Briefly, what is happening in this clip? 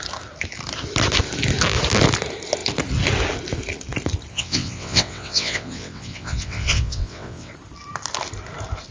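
A cat chewing raw whole fish: quick, irregular wet clicks and crunches of small bites.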